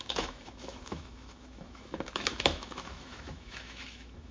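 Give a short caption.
A box of Panini Obsidian basketball cards being handled and opened by hand: scattered clicks and short crinkles of cardboard.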